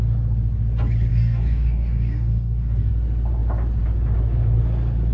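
Party boat's engine running with a steady low drone.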